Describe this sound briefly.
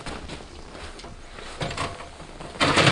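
Folded metal loading ramp being lifted and shoved into a pickup bed: a few scattered knocks.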